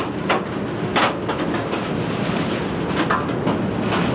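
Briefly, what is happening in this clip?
Strong wind rushing over the microphone.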